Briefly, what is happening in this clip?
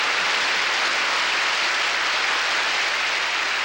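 Audience applauding steadily, a dense, even wash of clapping.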